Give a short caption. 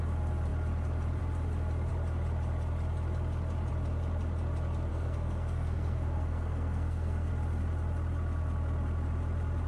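Tractor engine running steadily as it drives through the rows, with the PTO-driven airblast sprayer's fan running behind it: a constant deep drone with a few held higher tones that never changes.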